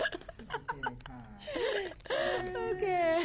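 Women laughing: short choppy bursts of laughter at first, then a longer high-pitched drawn-out laugh in the last second or so.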